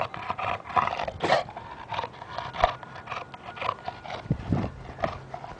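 English bulldog panting and snorting in quick, noisy breaths close up, about three a second, thinning out near the end. A sharp click about two and a half seconds in.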